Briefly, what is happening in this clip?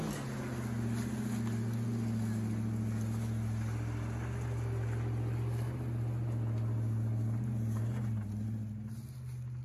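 Land Rover Discovery 2's engine revving up under load as it crawls up a rocky climb.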